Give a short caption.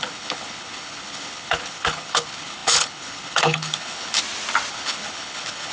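Machete striking bamboo.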